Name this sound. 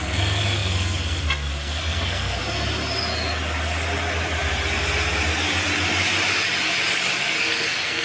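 dump truck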